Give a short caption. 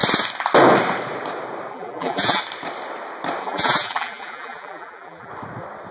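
Suppressed .22 AR-15 firing on full auto in five short bursts.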